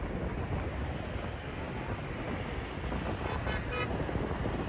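Wind rushing over the microphone and road and traffic noise while riding among motorbikes, with one short horn beep about three and a half seconds in.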